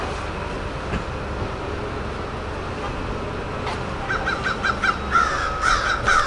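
A bird calling: a quick run of five short notes about four seconds in, then a few longer calls, over a steady low background rumble.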